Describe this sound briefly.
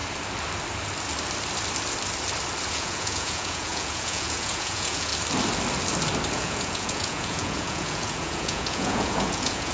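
Heavy rain mixed with hail pouring onto a concrete driveway and shrubs, a steady hiss dotted with sharp ticks of impacts.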